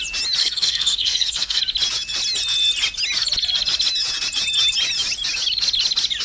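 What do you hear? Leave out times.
A dense, noisy chorus of agitated sooty-headed bulbul (kutilang) calls mixed with the chatter of many small birds, made as a bird lure.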